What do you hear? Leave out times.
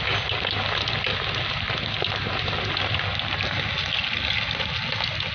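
Banana-flower vadai deep-frying in a wide pan of hot oil: a steady sizzle with scattered sharp crackles.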